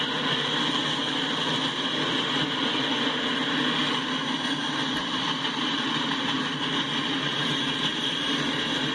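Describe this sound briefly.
Freight train of covered hopper cars rolling past at speed: a steady, loud rumble and rattle of wheels on the rails.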